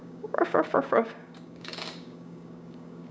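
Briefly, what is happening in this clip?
Small plastic toy figures clicking and clattering as they are set on a plastic toy seesaw on a stone countertop.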